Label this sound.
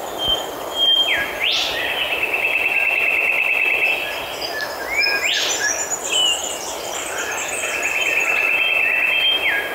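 bird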